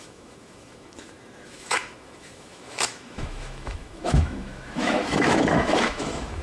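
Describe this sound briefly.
Scattered knocks, clicks and scrapes from hand work with stones and mortar.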